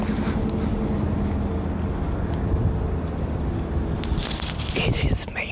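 Steady low engine drone from a motor running nearby. About four seconds in come a few sharp knocks and rustles from the clip-on microphone being handled.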